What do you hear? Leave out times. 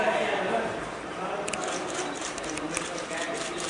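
Several people talking and calling out indistinctly.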